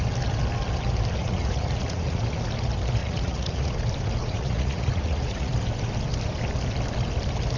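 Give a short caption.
Water pouring steadily in a stone courtyard fountain, an even rushing splash.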